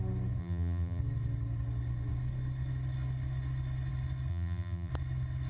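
Side-by-side UTV engine running at a steady speed while driving, heard from on board as a continuous low drone.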